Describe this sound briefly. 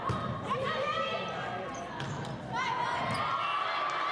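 Volleyball in an echoing gymnasium: players and spectators shouting and calling, with sharp slaps of the ball being struck or bounced.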